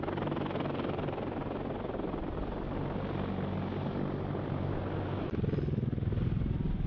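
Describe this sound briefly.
Sikorsky CH-53E Super Stallion heavy-lift helicopter flying low and passing by, with its rotor beat and turbine engines sounding steadily throughout.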